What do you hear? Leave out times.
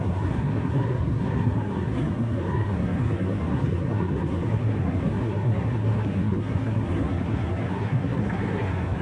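Sarnath Express passenger coach running at speed, heard through an open doorway: the loud, steady running noise of wheels on the track.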